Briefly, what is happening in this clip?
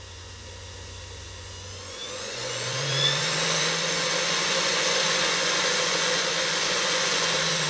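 Machifit 500W ER11 DC spindle motor running with nothing in the collet.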